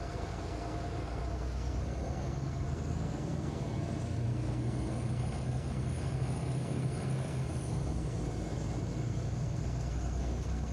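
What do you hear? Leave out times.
MAZ-203 city bus under way, heard from inside the passenger cabin.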